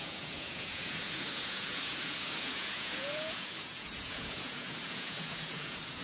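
Steam hissing steadily from a scale Fowler Super BA ploughing engine standing in steam, with no chuff of the cylinders. The hiss swells a little about half a second in and eases again past the middle.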